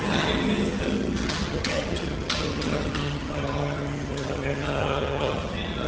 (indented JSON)
{
  "title": "city library, Kleistforum, Hamm, Germany - library hum Friday eve",
  "date": "2015-06-12 17:55:00",
  "description": "hum of the building with its open staircase; steps and voices over 3 floors; bus station roaring outside",
  "latitude": "51.68",
  "longitude": "7.81",
  "altitude": "66",
  "timezone": "Europe/Berlin"
}